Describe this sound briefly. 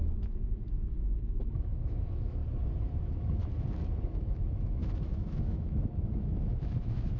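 1994 Ford Explorer's 4.0 L V6 engine pulling hard through deep snow over a heavy, steady rumble.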